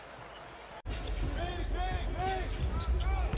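Televised basketball game sound: a ball bouncing on the hardwood court under arena noise, with a voice. About a second in, the sound drops out for an instant at an edit between clips.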